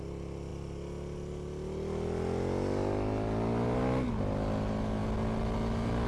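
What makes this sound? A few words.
motorcycle engine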